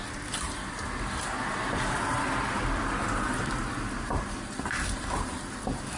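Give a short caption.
Wooden spoon stirring a thick, stiff cooked semolina dough in a stainless steel pot: faint soft squishing.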